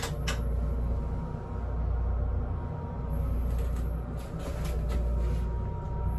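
Steady low rumble heard in a small tiled toilet room, with a few light clicks and knocks just after the start and again around the middle.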